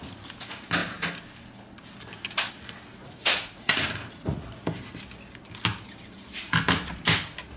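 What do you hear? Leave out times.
Plastic opening card scraping and prying between a Huawei P20 Lite's broken screen and its frame, with irregular clicks and crackles as the glued screen is worked loose.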